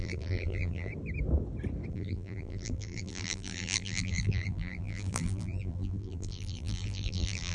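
Grey shrike nestlings begging at the nest as the adult feeds them: a fast run of short, high calls, repeated several times a second, over a steady low rumble.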